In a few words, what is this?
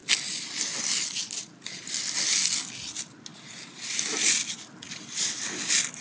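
dry leaves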